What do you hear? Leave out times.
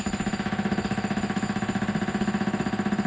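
Jackhammer breaking up a concrete floor slab.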